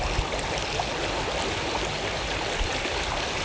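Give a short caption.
Small creek's water running steadily, an even rushing sound with no breaks.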